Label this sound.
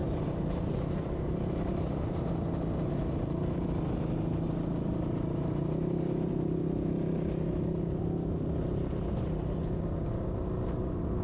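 motorcycle engine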